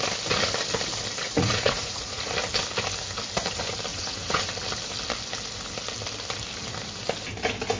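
Small mola fish sizzling steadily in hot oil in a kadai, nearly fried through, with a wooden spatula scraping the pan and turning them every so often.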